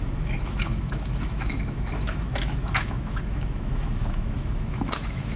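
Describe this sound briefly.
Close-up chewing of spicy sauced octopus, with irregular mouth clicks and smacks.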